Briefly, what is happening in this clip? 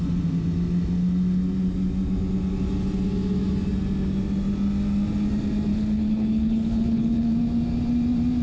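Yamaha R6 sport bike inline-four engine revving and pulling away.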